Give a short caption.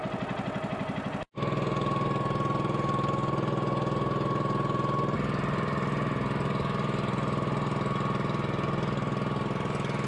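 Engine of a small motorized outrigger boat running steadily under way, loud and close.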